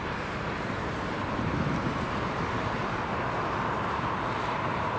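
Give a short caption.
Boeing 747-8F freighter's four GEnx-2B turbofan engines running as the jet rolls out along the runway after landing: a steady jet rush and rumble that holds at an even level.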